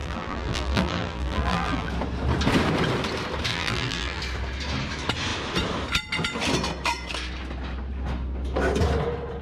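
Scrap steel clattering and clanking as sheet-metal washing-machine panels and steel mesh are handled and dropped on a trailer's steel deck, with one ringing metal clang about five and a half seconds in. A steady low rumble runs underneath.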